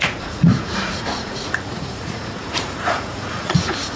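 Wooden rolling pin rolling out dough on a marble rolling board: soft rubbing strokes with a few short knocks as the pin and hands meet the stone.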